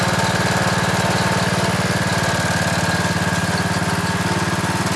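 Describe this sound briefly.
Gravely walk-behind two-wheel tractor's engine running steadily under load while its rear attachment roughs up the lawn soil.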